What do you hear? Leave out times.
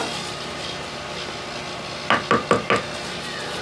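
Light wooden knocks of a rod rapping a wooden pattern bedded in molding sand, loosening it from the sand so it can be drawn. Two quick runs of taps.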